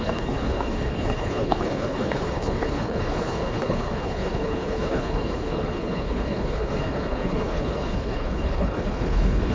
Schmidtstedter Str., Erfurt, Deutschland - Erfurt Main Station Forecourt 3
*Recording in AB Stereophony.
Morning activity building up: Scattered conversations, trolley wheels on paved floor, vivid footsteps, people, bus and tram engines and wheels, and subtle birds.
The space is wide and feels wide. It is the main arrival and transit point in Thuringia`s capital city of Erfurt. Outdoor cafes can be found here.
Recording and monitoring gear: Zoom F4 Field Recorder, RODE M5 MP, Beyerdynamic DT 770 PRO/ DT 1990 PRO.
Thüringen, Deutschland, 16 July 2020, 08:38